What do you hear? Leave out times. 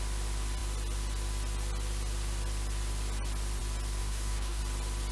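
Steady mains hum with its overtones and tape hiss from a reel-to-reel tape playing back a blank stretch between spoken passages, with a thin steady tone above the hum.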